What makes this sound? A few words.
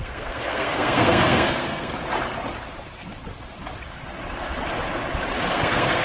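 ocean waves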